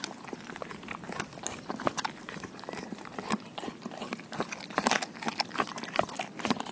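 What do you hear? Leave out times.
A Doberman chewing raw food.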